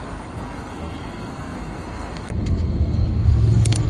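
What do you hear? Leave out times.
Steady low road and engine rumble inside a moving car's cabin.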